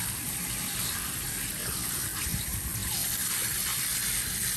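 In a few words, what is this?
tap water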